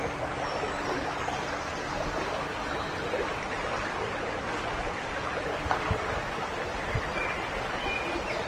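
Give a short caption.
Outdoor nature ambience: a steady, even rushing noise with a few brief, faint bird chirps scattered through it.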